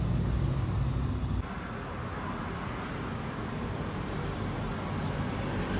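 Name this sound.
background noise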